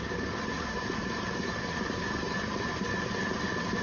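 Stand mixer's motor running steadily at high speed, its wire whisk whipping whole eggs and sugar into a foam at full volume. An even drone with a held whine on top.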